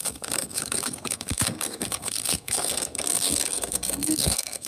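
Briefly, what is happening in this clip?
Pokémon booster pack's foil wrapper crinkling and tearing as it is pulled open by hand, with a few dull handling bumps.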